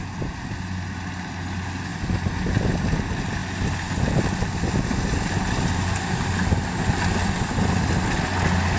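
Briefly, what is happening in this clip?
Kubota DC-70 Plus rice combine harvester running while it harvests lodged rice: a steady diesel engine hum under the rushing noise of the cutter and threshing drum.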